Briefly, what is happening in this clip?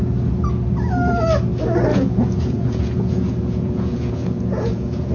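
Lagotto Romagnolo puppies whimpering.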